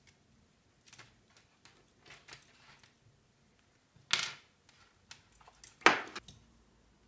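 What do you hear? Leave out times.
Small handling noises of a wire and hand tools being worked at a workbench.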